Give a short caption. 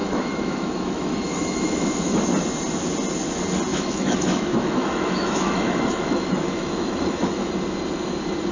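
Keio 7000 series field-chopper electric train running.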